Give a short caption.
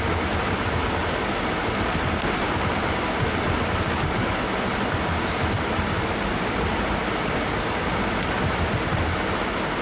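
Typing on a computer keyboard: a continuous run of quick key clicks over a steady hiss.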